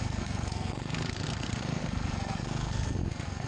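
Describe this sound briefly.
Small single-cylinder mini bike (go bike) engine running under way, with wind rushing over the microphone of the moving bike.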